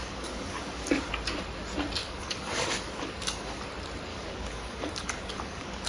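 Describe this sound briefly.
Two people eating rice and curry by hand.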